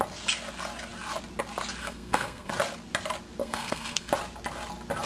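Wooden spatula scraping and tapping on a nonstick frying pan, stirring whole spices and dried red chilies roasting in a little oil: irregular clicks, a few a second.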